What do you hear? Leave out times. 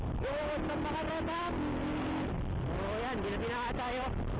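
Keeway Cafe Racer 152 motorcycle, a 150 cc single, riding on the road as heard on the rider's camera.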